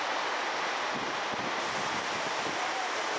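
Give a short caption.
Torrential rain pouring down in a loud, steady rush.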